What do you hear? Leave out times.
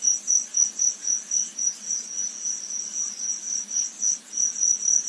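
Crickets chirping at night: a steady, evenly repeated high chirp.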